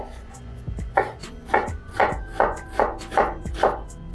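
Chef's knife dicing an onion on a wooden cutting board: about eight sharp knocks of the blade through the onion onto the board, coming faster after the first second.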